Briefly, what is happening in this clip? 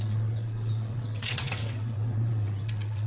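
Birds calling at a lake.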